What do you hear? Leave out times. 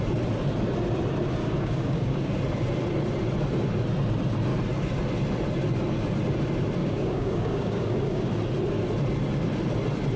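Steady rush of airflow over the canopy of an Astir glider in flight, heard inside the cockpit during the landing approach with the landing gear extended.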